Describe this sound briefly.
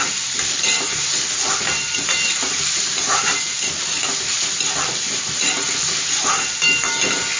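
Chopped onions and cumin seeds sizzling in hot oil in a kadhai, being fried until brown, with a steel spatula scraping and clicking against the metal pan as they are stirred.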